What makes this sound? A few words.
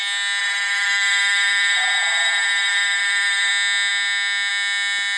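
fire alarm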